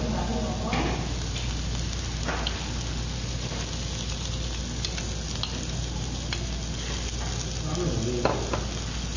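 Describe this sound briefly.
Pork belly and bean sprouts sizzling on a nonstick griddle, a steady frying hiss. Scattered sharp clicks come from metal tongs knocking the pan and a bowl as stir-fried bracken is added.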